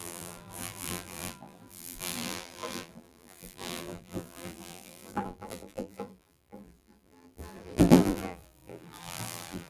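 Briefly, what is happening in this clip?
A plastic rifle hard case being slid out of a long cardboard box: cardboard scraping and rustling as it comes out.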